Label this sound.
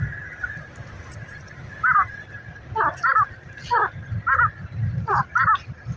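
francolin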